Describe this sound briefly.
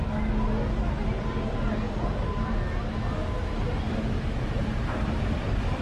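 Outdoor background of faint, indistinct voices of people nearby over a steady low hum.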